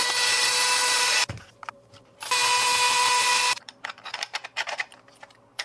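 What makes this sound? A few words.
power tool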